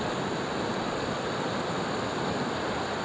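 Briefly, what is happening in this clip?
River water rushing, a steady even flow with no breaks.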